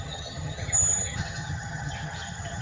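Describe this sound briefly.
Small birds chirping.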